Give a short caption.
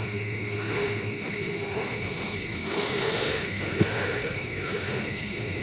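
Crickets chirring at night in one steady, unbroken high-pitched drone, with a faint low hum beneath.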